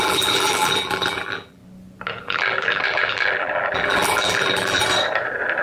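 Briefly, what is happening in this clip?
Wooden balls rolling and clattering in a carved wooden marble-run bowl and along wooden track: a steady rolling rumble with many small clicks as the balls knock against each other and the wood.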